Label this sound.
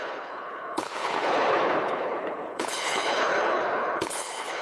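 pistol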